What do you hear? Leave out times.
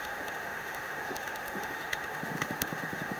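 Underwater coral-reef ambience: a steady hiss with a constant irregular crackle of sharp clicks, typical of snapping shrimp on a reef.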